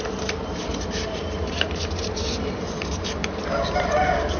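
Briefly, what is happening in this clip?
Colored craft paper being folded and creased by hand.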